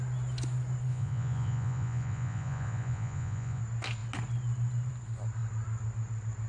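A homemade primitive bow and arrow being nocked and drawn: two sharp clicks a little over three and a half seconds in, over a steady low hum.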